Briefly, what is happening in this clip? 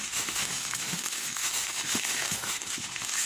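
Plastic bubble-wrap packaging crinkling and rustling as it is handled and unwrapped, with a couple of brief pauses.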